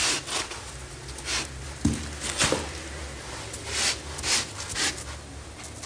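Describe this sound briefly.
The felt tip of a homemade graffiti mop marker rubbing across wallpaper in many short hissy strokes as a tag is written, with a few sharp clicks among them over a low steady hum.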